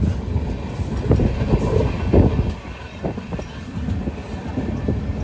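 Passenger train running along the track, heard from on board: a steady low rumble with irregular clatter and knocks from the wheels and carriage, easing a little midway.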